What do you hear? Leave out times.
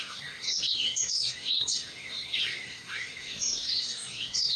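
Small birds chirping, many quick high calls coming in bursts with short lulls between them.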